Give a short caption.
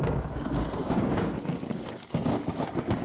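Thunder.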